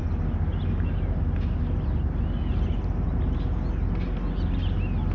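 Steady low rumble of wind and water around a kayak at sea, with faint, short, high bird chirps scattered through it.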